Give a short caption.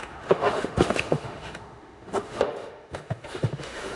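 A cardboard shipping box being opened and plastic bottles of rubber texturizing grit handled inside it: a string of cardboard rustles, scrapes and light knocks.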